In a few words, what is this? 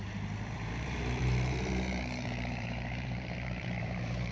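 aircraft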